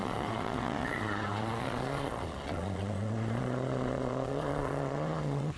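Rally car engine under hard acceleration on a dirt stage. The pitch drops at a gear change about one and a half seconds in, then climbs steadily, and the sound cuts off abruptly near the end.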